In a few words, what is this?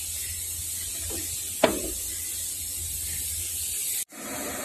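hiss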